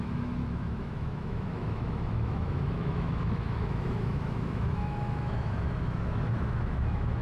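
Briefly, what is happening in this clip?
Street traffic noise heard while driving: a steady low rumble of engines and tyres on the road.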